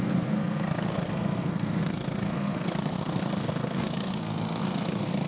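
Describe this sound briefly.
Several racing kart engines running at speed together as the karts race on a dirt oval.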